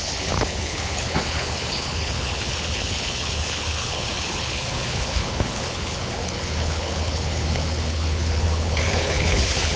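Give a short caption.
Thick porterhouse steak sizzling on the grate of a charcoal mini-grill, a steady crackling hiss.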